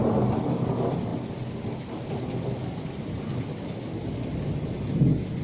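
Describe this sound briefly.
Distant thunder rolling from a storm still about ten kilometres off, over light rain.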